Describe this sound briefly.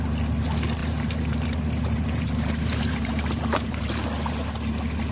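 A steady low engine drone that holds one pitch throughout, under a constant hiss.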